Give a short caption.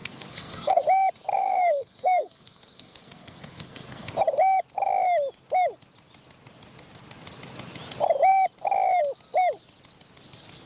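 Spotted dove cooing.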